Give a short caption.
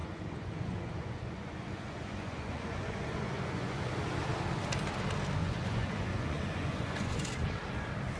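City street traffic and road noise heard while riding a bicycle.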